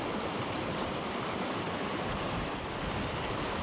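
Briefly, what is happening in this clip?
Shallow mountain trout creek rushing over rocks and riffles: a steady, even rush of water.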